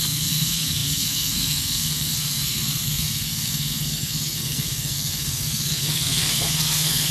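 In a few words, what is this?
frying food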